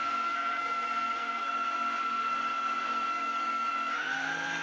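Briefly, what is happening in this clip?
Countertop blender motor starting up and running steadily while blending a thick paste.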